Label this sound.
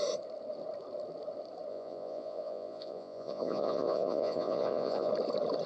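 scuba regulator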